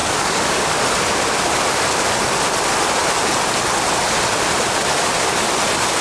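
Rushing water of a small, steep mountain creek tumbling over boulders in short cascades into a pool: a steady, unbroken rush.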